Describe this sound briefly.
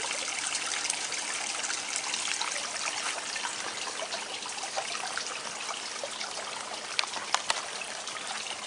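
Garden pond water trickling steadily over stones, faint and even, with a low steady hum underneath.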